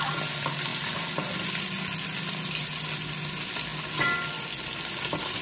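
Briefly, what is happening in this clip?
Ikan kerisi (threadfin bream) deep-frying in hot oil in a metal wok over high heat for a crisp finish: a steady sizzle, broken by a few sharp pops and clinks as the slotted metal ladle turns the fish.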